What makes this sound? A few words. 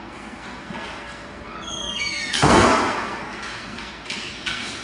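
thud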